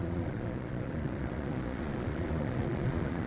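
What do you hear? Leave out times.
Montreal Metro MR-73 rubber-tyred metro train running on the station tracks: a steady, even rumble.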